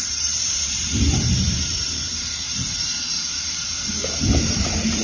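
A steady high hiss, with low thumps about a second in and again near the end.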